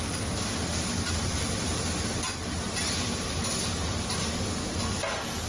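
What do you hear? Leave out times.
Beef and shrimp sizzling on a steel flat-top griddle while two metal spatulas scrape, chop and tap against the plate. A few sharp metal clacks stand out.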